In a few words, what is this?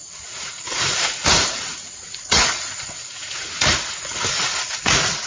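tool strikes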